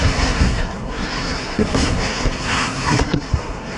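A terry towel rubbing and wiping over the lid of a hard plastic case, with a few light knocks and a sharp click near the end.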